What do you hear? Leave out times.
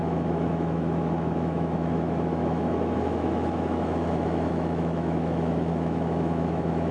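Steady cabin drone of a Saab 340B in flight: its General Electric CT7 turboprops and propellers running evenly, a constant hum of several fixed tones over a rushing noise.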